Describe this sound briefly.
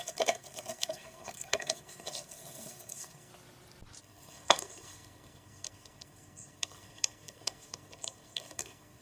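A bristle brush scrubbing an amplifier circuit board, a rapid scratchy rustle with many small clicks.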